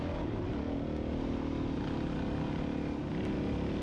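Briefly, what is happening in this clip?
Dual-sport motorcycle engine running under constantly changing throttle, its pitch rising and falling as the bike works along a rutted dirt trail.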